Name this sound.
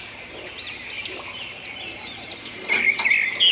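bird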